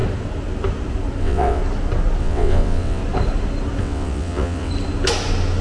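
Subway train running with a steady low rumble and light regular clicks, and a short loud hiss near the end.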